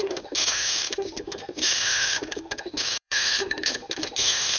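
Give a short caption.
Corded electric impact wrench tightening the lug nuts on a truck's dual rear wheel.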